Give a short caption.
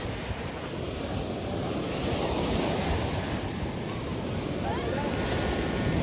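Small waves breaking and washing up on a sandy beach.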